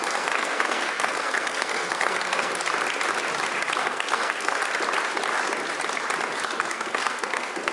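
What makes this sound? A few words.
applause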